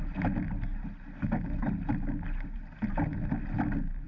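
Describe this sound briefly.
Rowed surf boat under way at sea: wind buffeting the camera microphone and water rushing along the hull, swelling and easing with the strokes, with frequent sharp clicks and clunks from the oars working in their gates.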